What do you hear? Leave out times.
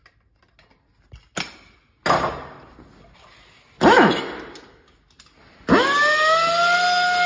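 A few sharp metal knocks.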